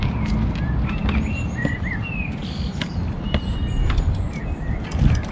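Small birds chirping and twittering in short repeated calls, over a steady low rumble, with a few faint clicks.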